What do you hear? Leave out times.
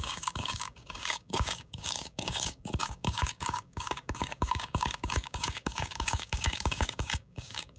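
Plastic spoon stirring and pulling sticky toothpaste-and-salt slime in a plastic bowl.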